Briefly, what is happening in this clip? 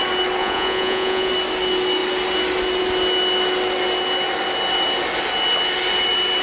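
Trifo Lucy robot vacuum cleaner running, a steady motor-and-fan hum with constant high-pitched whines.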